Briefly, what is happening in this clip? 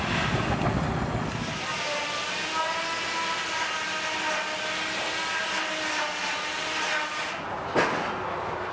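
Steam traction engines hissing steam, with sharp bursts of high hiss.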